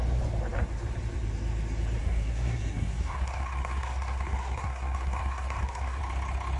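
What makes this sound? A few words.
truck engine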